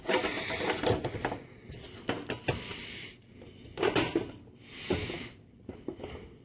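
Handling noise of plastic computer-case parts and a screwdriver: a series of light clicks and knocks with brief scraping, the loudest clatter about four seconds in.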